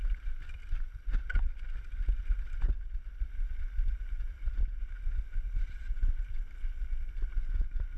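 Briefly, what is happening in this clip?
Mountain bike riding down a dirt trail, heard through a camera worn by the rider.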